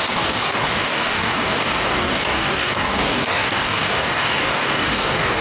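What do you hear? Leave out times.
Diesel-hauled passenger train approaching slowly.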